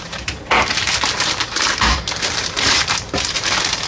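Thin clear plastic bag crinkling and rustling as a plastic toy blaster is worked out of it, with two sharper, louder crackles, one just under a second in and one about two seconds in.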